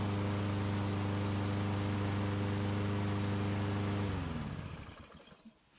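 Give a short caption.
Lawn-Boy push mower's small single-cylinder engine starting.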